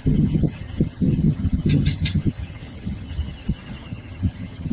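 Insects droning steadily at a high pitch, over irregular low buffeting on the microphone that is heaviest in the first second and a half and again near the end. A quick run of three clicks about two seconds in.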